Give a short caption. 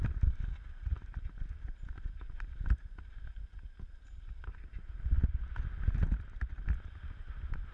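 Wind buffeting the microphone as a mountain bike rolls fast downhill over rough trail, with many knocks and rattles from the bike.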